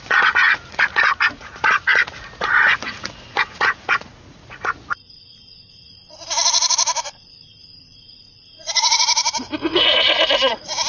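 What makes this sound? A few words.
duck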